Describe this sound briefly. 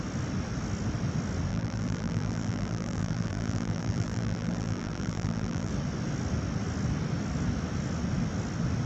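Steady low roar of water pouring over a waterfall, with a faint steady high-pitched tone above it.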